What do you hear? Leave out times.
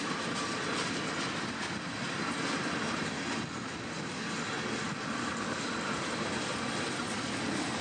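Freight cars (tank cars and covered hoppers) of a passing freight train rolling by: a steady rumble of steel wheels on the rails, with clicks as the wheels cross the rail joints.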